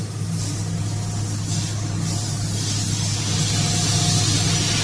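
Twin-screw food extruder line running: a steady low machine hum with a hiss over it that grows louder about three seconds in.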